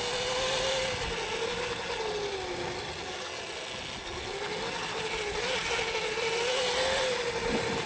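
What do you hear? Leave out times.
Electric dirt bike's motor whining as it is ridden, the pitch rising and falling with the throttle, over a steady rush of wind and tyre noise.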